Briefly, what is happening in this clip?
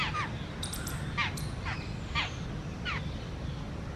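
Babblers and palm squirrels feeding together, giving short, sharp chirps and harsh calls scattered throughout.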